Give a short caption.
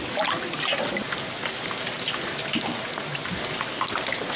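Liquid pouring and trickling, with scattered sharp clicks and knocks of utensils.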